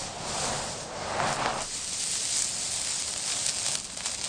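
Dry crushed soap crumbs rustling and crackling under the hands: a few sweeping strokes through the pile, then a steady crisp crackle as handfuls are scooped and the grains trickle back down.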